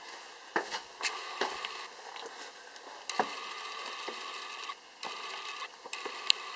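Footsteps on a stone floor in a small stone chamber: about six sharp, irregular knocks over a steady low hiss.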